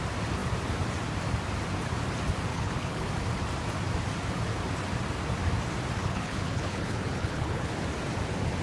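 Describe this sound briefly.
Very heavy typhoon rain pouring down steadily in an even hiss, with the fine patter of drops on wet surfaces.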